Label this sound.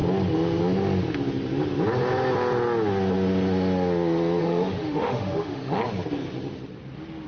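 race car engine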